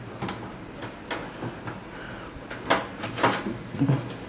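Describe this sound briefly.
Irregular light clicks and taps of power-supply cables and their plastic connectors being handled and pushed into a motherboard's sockets, a dozen or so sharp clicks, some in quick pairs.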